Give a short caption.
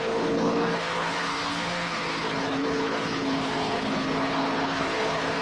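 Supercharged V8 held at high revs through a burnout.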